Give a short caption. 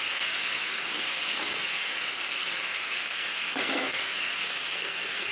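Flat white particleboard cabinet panels being moved and laid down on a tiled floor.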